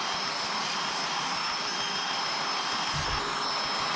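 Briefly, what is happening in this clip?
Cordless Milwaukee brushless drill spinning a small sanding flap wheel against the edge of a round hole in a wooden board.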